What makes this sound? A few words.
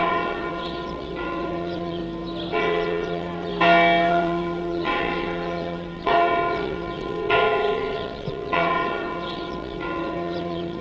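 church bell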